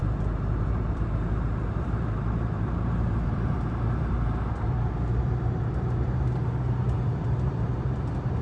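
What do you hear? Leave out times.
Cabin noise inside a Mahindra Scorpio Classic S11 at expressway speed: a steady low drone from its diesel engine under a constant rumble of road and tyre noise from BFGoodrich All-Terrain tyres, in a cabin with no added sound damping.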